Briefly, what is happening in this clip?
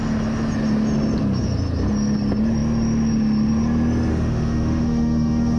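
ATV engine running steadily under way.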